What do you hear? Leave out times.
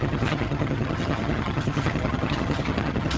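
Rain pattering steadily on an umbrella held close overhead: a dense, continuous patter heavy in the low end, with a few sharper single drops ticking through it.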